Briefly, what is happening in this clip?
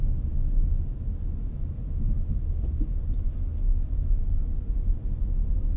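Steady low rumble of a vehicle's engine and tyres heard from inside the cabin while driving slowly, with a few faint ticks.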